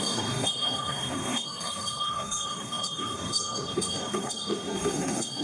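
Miniature park railway train, a small steam-style locomotive and its loaded riding cars, rolling past on the track: a steady rumble of wheels on rails with steady high-pitched tones ringing above it.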